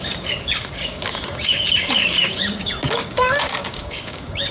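Plastic leaf rake scraping and knocking on concrete paving, a few clicks with a sharper knock about three seconds in, while small birds chirp faintly in the background.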